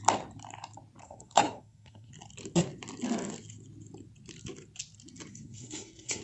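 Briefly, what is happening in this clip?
Plastic poly mailer bag crinkling and rustling irregularly as it is tugged and torn open by hand, with a few sharp crackles.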